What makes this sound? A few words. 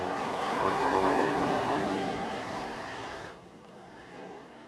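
vehicle engine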